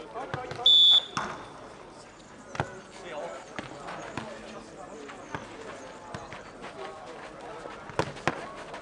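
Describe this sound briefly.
Nohejbal ball being kicked, headed and bouncing on a clay court during a rally: a string of short thuds and slaps, with players' calls between them.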